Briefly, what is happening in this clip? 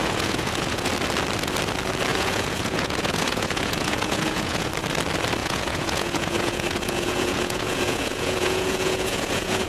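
Ford Mustang race car's engine heard from inside the cabin at speed: its pitch climbs steadily through each gear and falls back at each upshift, several times over, under a constant rush of wind and road noise.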